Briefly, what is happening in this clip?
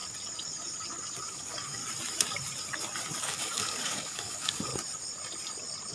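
Steady high-pitched insect chorus, a continuous trilling like crickets.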